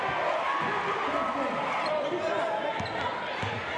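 Crowd noise and shouting voices fill a packed gymnasium, with a basketball bouncing on the hardwood court; a couple of sharp bounces stand out near the end.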